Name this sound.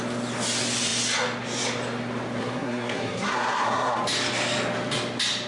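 breathing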